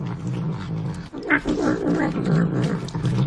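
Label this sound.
cat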